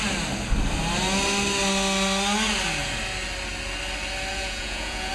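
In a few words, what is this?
chainsaw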